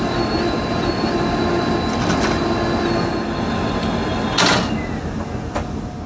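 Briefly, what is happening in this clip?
Canon imagePROGRAF PRO-4100 large-format inkjet printer feeding a sheet of paper.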